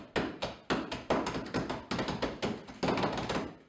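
A drum roll beaten by hand on a bar counter: quick, uneven slaps, several a second.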